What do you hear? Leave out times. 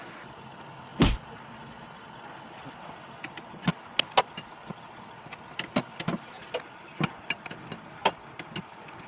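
Ring spanner clicking against the flare nut of a car air-conditioning pipe as the nut is tightened onto the evaporator fitting.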